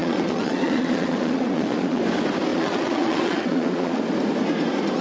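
Steel roller coaster train running along its track at speed, a steady loud rumble of wheels on rail.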